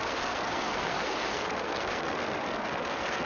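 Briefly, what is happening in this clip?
Loud, steady rushing noise of wind buffeting the microphone of a camera moving along at speed.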